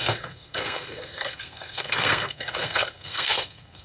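Crinkling and rustling of plastic stencil sheets being handled and pulled out, in a run of irregular crackly strokes.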